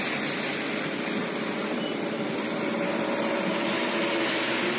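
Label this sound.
siren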